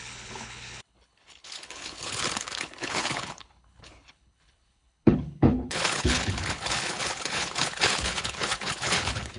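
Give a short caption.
A pan on the stove is stirred with a spatula, over a steady low hum and a few sharp knocks.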